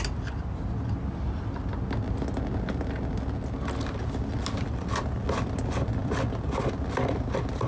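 Gasoline dripping slowly from the opened fuel valve of a Honda GCV190 engine into a plastic bucket: a scattering of small drip ticks, sparse at first and more frequent in the second half. The slow drip shows fuel getting through the line, but only slowly.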